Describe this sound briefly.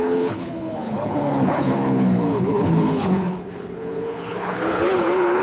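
Judd 3.5-litre 90-degree V8 racing engine of the Mercedes-Benz 190 RM 1 hillclimb car at full throttle, its pitch climbing and dropping again and again through the sequential gearbox's shifts, with some tyre squeal.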